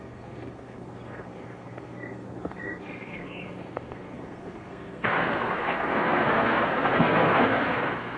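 A lit blasting fuse hissing and sputtering: faint crackles at first, then a loud steady hiss that starts abruptly about four and a half seconds in.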